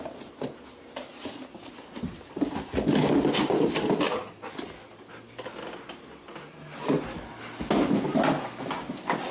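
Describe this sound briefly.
A golden retriever playing with a cardboard shipping box, pawing, nosing and knocking it about: about five bursts of scraping, rustling and knocking with quieter gaps between them.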